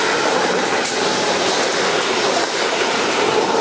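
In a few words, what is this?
diesel locomotive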